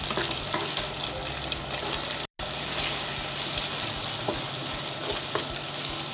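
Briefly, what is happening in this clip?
Eggs frying and sizzling in hot oil in a wok while a wooden spatula scrambles them, scraping and tapping the pan now and then.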